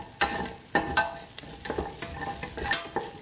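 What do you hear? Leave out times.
Okra, shallots and ginger being sautéed in oil in a stainless steel pan: a spatula scrapes and knocks irregularly against the metal as the vegetables are stirred, over the sizzle of the hot oil.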